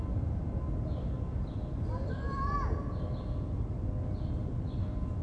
church bells, kids from the nearby playground, wood cutters cutting wood, barking dog
the city, the country & me: august 3, 2011
Berlin, Germany, 3 August 2011, 17:48